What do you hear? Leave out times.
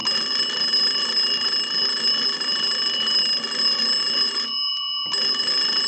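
Kellogg wooden wall crank telephone's original twin gong bells ringing continuously, driven by its hand-cranked magneto during a magneto check.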